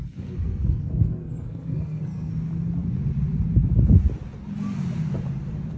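Outdoor low rumble with a steady low hum, wind buffeting the phone's microphone, uneven in level with a stronger gust about four seconds in.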